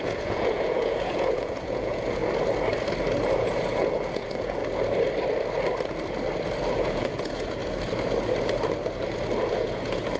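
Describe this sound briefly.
A 1/8-scale ride-on miniature train running with a steady mechanical clatter.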